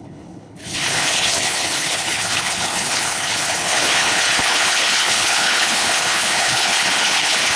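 Yogurt-marinated chicken dropping into hot oil in a kadhai: a loud, steady sizzle starts suddenly about half a second in and grows louder about three and a half seconds in. There is a single light knock near the end.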